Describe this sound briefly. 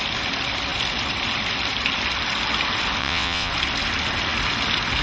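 Water from a stone fountain falling and splashing into its basin: a steady rush.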